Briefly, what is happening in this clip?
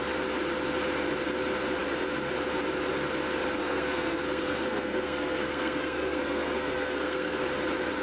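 Cooling fans forcing air through a GS-35B triode's finned anode cooler, a steady whirring hiss with a constant whine. The fans are running at about 15.6 volts, above their 13.8-volt rating.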